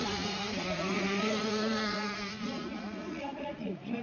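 Two-stroke 65cc motocross bikes racing, their engines revving up and down as the riders work the throttle, easing off about three and a half seconds in.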